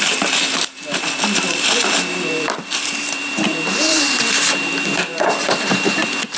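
Trading cards and their cardboard and wrapper packaging being handled: a busy run of clicks, taps and crinkles, with a faint steady high whine underneath.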